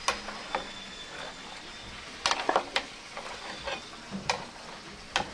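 A large pot of food cooking over a fire, bubbling and sizzling steadily, with sharp metal clicks and knocks of a spoon against the pot, several close together about two seconds in.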